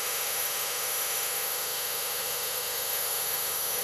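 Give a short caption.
A few knocks and clicks.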